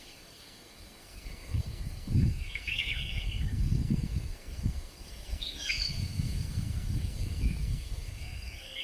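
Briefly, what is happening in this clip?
Wild birds calling and singing.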